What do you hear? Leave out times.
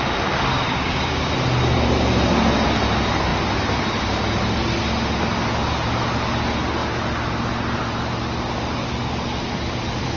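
Road traffic passing close by.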